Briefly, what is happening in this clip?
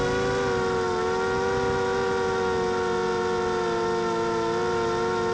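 HK 250 mini-H quadcopter's electric motors and propellers whining steadily, the pitch wavering with throttle.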